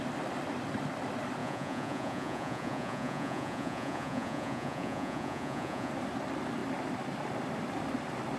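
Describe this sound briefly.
Mountain stream rushing and splashing over mossy boulders in small rapids. It is a steady rush of water that grows gradually louder.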